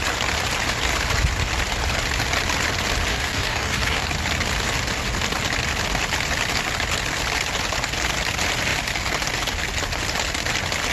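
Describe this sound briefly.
Steady rain falling.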